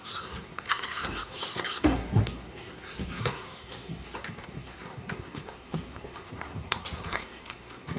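Plastic pudding cups and a spoon handled during fast eating: scattered clicks and crinkles of the thin plastic cups, the spoon scraping them out, and a few dull knocks about two seconds in.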